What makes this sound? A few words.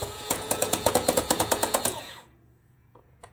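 toy motor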